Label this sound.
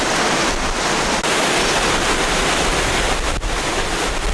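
wind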